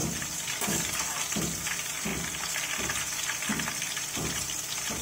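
Raw banana slices deep-frying in hot mustard oil in a kadai, sizzling steadily, while a perforated slotted spoon stirs through the oil in regular strokes about every two-thirds of a second.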